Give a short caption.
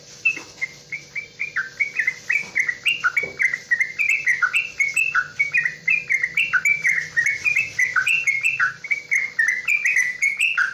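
Yellow-vented bulbul (trucukan) singing its goklikan.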